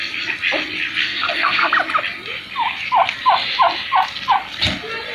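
Domestic turkey toms gobbling twice, each gobble a fast rattling run of notes, the second lower and longer than the first. A brief thump comes just after the second gobble.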